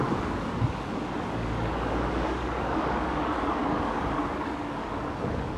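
Outdoor noise with wind buffeting the microphone, joined about one and a half seconds in by the low, steady hum of a distant engine that fades towards the end.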